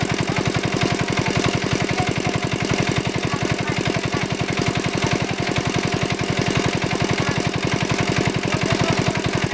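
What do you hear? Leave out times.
Small engine-driven water pump running steadily at constant speed with a fast, even chug, pumping water out through a hose to drain a pond.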